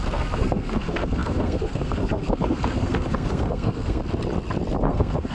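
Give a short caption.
Mountain bike riding fast down a dirt trail, heard on a helmet- or bike-mounted action camera.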